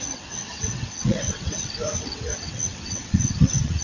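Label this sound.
insect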